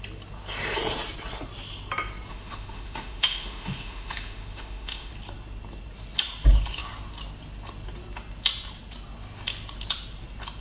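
Eating snails from the shell: a wet suck of meat drawn from a shell about a second in, then scattered sharp clicks of hard snail shells knocking against a plate and each other, with one dull knock near the middle.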